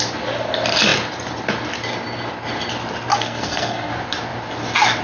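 Eating with the hands from a foil tray: scattered mouth smacks and finger-licking with small clicks and rustles, the loudest about a second in and again near the end.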